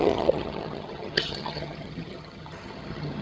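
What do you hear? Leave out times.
Small sea waves washing in over rocks and pebbles.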